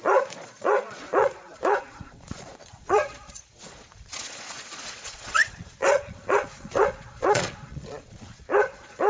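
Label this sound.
dog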